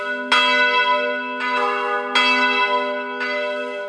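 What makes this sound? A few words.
church bell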